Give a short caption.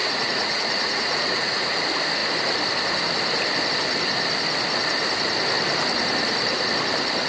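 Insects.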